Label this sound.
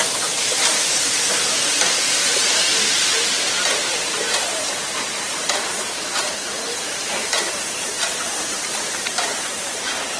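steam locomotive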